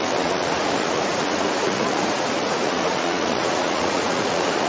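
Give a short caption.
Mountain river water rushing: a steady, even noise of flowing water.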